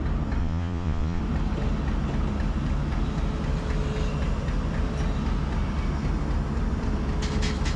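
Lonking crawler excavator's diesel engine running steadily under hydraulic load as the boom swings and lowers, with a faint steady whine from about two and a half seconds in until near the end. A few sharp knocks near the end.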